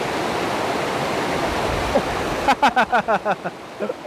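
Mountain stream rushing over rocks and a small cascade, a loud, steady rush of water. A little under three seconds in, a person's voice cuts through in a quick run of about seven short bursts.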